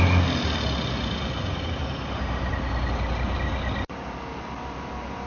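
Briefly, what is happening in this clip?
Heavy diesel truck engines running steadily.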